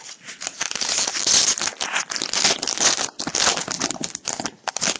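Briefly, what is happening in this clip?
Foil trading-card pack wrapper being torn open and crinkled.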